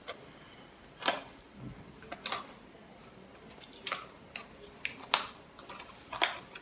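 Small folding knife cutting and prying open a small box: a dozen or so faint, irregular sharp clicks and scratches.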